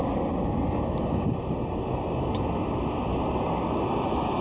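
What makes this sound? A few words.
jet airliner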